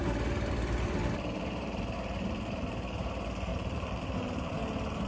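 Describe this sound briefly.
Engine of a small river motorboat running steadily under way.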